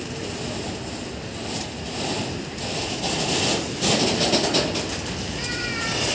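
BCACBM-B car-carrier freight wagons rolling past close by, a steady rumble and rattle of wheels on rail. It gets louder about three and a half seconds in as a wagon gap with its bogies goes by, and a brief high squeal comes near the end.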